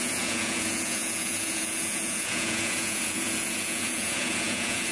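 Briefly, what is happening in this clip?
TIG welding arc running continuously on a steel pipe joint: a steady hiss with a constant hum underneath, the upper hiss rising and easing in stretches as the weld goes on.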